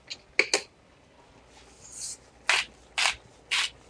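Hand-twisted salt and pepper grinders grinding seasoning over the pan. A few light clicks are followed by short rasping strokes, about two a second, starting a little past halfway.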